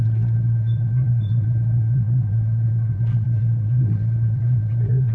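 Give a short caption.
Steady low hum of room noise with a faint, steady high whine, and a few faint knocks.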